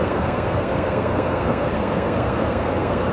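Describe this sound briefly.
Steady in-flight noise of a KC-135 Stratotanker: a dense rushing drone with a faint steady hum.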